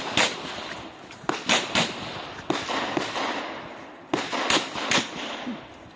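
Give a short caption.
Semi-automatic pistol fired in fast strings during an IPSC stage run, the shots coming mostly in quick pairs and threes with short pauses between groups as the shooter moves between positions. Each shot cracks sharply and echoes off the range berm.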